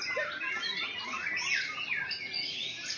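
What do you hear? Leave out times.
Many caged white-rumped shamas singing at once: a dense chorus of overlapping whistled phrases with quick rising and falling notes.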